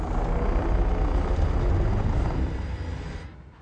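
Deep, low rumble from a film soundtrack, the sound of the giant machine stirring, holding steady and then fading out shortly before the end.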